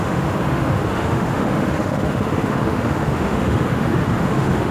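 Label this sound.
traffic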